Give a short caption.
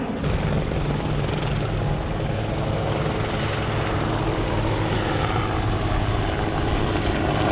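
Marine Corps CH-53E Super Stallion heavy-lift helicopter running close by as it hovers low and sets down: a steady low rotor drone under turbine whine.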